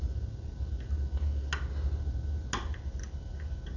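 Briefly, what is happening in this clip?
Lock pick and tension wrench working the pins of a Medeco cylinder.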